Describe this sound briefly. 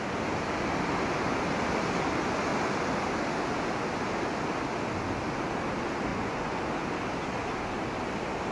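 Steady rushing noise of sea surf breaking at the foot of the cliffs, mixed with wind across the microphone, swelling and easing slowly.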